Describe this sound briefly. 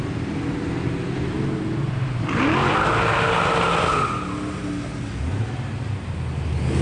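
Modified street cars' engines running as they drive out in a line, with a steady low engine note.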